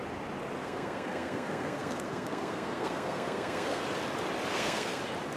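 Ocean surf breaking and washing up over the sand, with a wash of foam swelling louder about four and a half seconds in.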